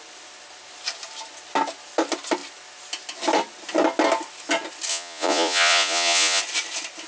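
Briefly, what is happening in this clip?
Acid sloshing inside a plastic-wrapped motorcycle fuel tank as it is gently tilted and turned to reach every corner, with the crinkle of the plastic wrap and irregular light knocks.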